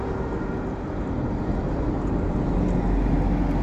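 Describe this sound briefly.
Road traffic noise.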